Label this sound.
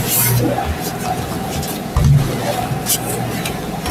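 megaminx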